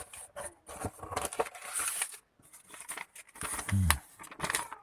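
Paper and cardboard rustling and crinkling as an instruction leaflet is pulled from a cardboard box and handled, in irregular bursts with small clicks. A short low hum about four seconds in.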